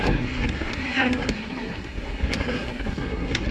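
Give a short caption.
Giant Trance 3 mountain bike descending a rough downhill trail: tyres skidding and crunching over loose dirt and rocks, the bike rattling and knocking over bumps, wind rushing on the microphone. Several short squeals from the disc brakes as the rider brakes.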